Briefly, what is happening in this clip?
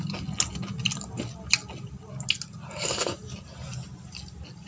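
Close-miked chewing of dal and rice, with wet mouth smacks and a few sharper crunches from bites of papad. Fingers squelch through the dal and rice on a steel plate as she mixes the next mouthful.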